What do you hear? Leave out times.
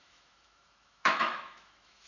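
Kitchen knife chopping on a wooden cutting board.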